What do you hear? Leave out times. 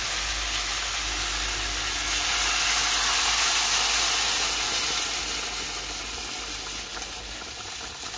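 Sea bream pieces sizzling in hot oil with onions and tomatoes in a stainless steel pan.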